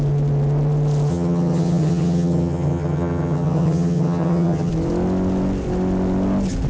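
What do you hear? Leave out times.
A 4WD Honda Civic's four-cylinder engine running at high revs while driven on a snowy ice track.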